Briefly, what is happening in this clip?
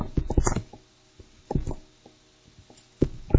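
A stylus tapping and scratching against a tablet screen as equations are handwritten, in bursts of quick taps and knocks separated by short pauses between strokes and lines.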